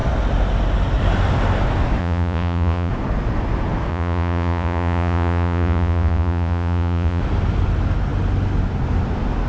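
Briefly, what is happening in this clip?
Steady city road traffic: cars and buses running and passing.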